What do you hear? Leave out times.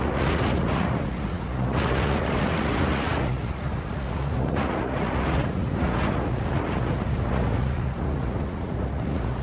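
Wind rushing over a helmet-mounted microphone at speed, mixed with mountain bike tyres rolling over a dry dirt and gravel trail, swelling in irregular surges.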